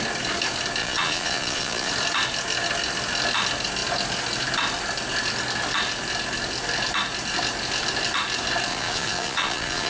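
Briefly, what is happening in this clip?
Monark cycle ergometer being pedaled: a steady hiss from the flywheel and its friction belt.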